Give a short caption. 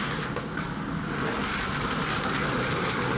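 Skateboard wheels rolling on asphalt, a continuous rumble, with many sharp clacks and slaps of the board against the ground.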